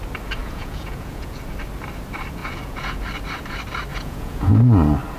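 Light clicks and taps of small laser-cut plywood kit pieces being handled and fitted together, with a quick run of clicks in the middle. About four and a half seconds in, a short hummed 'mm' from a man, its pitch rising then falling, is the loudest sound.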